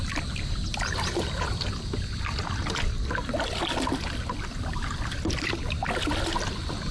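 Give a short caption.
Paddling a Moken 12.5 kayak: the paddle dipping and water splashing and dripping in short, irregular bursts.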